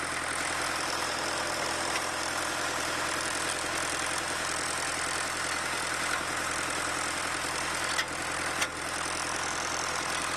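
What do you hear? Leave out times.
Engine of a Bucyrus-Erie 22-W cable-tool drill rig running steadily, with a few sharp metallic knocks.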